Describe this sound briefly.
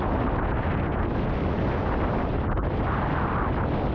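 Strong storm wind from Hurricane Lee blasting across the microphone: a steady, loud, deep rush with no break.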